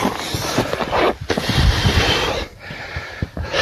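A person breathing heavily close to the microphone, a few long breaths of about a second each.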